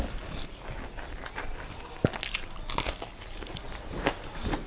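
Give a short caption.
Close-miked chewing of a mouthful of food, with wet mouth clicks, while fingers mix rice on a steel plate; many small irregular clicks throughout.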